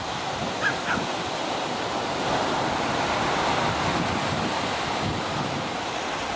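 Shorebreak surf breaking and washing up the beach, swelling louder in the middle, with wind buffeting the microphone. A couple of faint short chirps come near the start.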